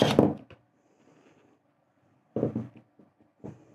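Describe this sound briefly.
EHC13 battery-powered hydraulic crimping tool with its cable-cutting head, its motor-driven pump running steadily as the cutter cycles through a cable.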